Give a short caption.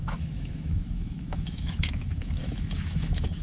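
Irregular wet clicks and crackles of mud being worked at a water-filled crab burrow, with a metal rod wedged in the hole, over a steady low rumble.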